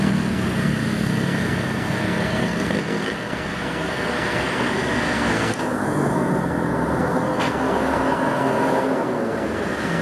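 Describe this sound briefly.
Heavy diesel engines of a tour bus and box trucks running under load as they climb a hill, with the engine sound changing abruptly at a couple of edits.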